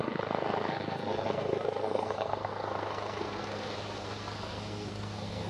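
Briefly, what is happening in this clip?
Firefighting helicopters hovering low, rotor and engine running steadily, with a deep hum under a rushing hiss.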